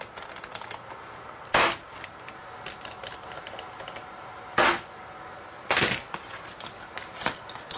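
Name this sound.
staple gun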